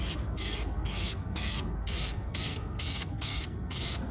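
Aerosol spray can of red high-temperature engine paint hissing in short, even bursts, about two a second, as the paint is sprayed on.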